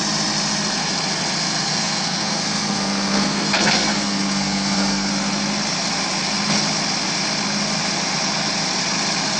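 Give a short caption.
JCB 3DX backhoe loader's diesel engine running steadily while its backhoe bucket digs.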